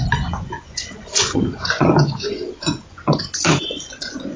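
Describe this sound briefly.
A person chewing food close to the microphone: a steady run of short, wet mouth clicks and smacks.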